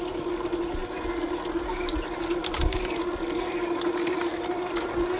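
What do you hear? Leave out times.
Steady whine of a 1/10 scale RC crawler's electric motor and gearbox (Hobbywing Fusion) as it drives a Boom Racing BRX02 Land Rover Series III through mud.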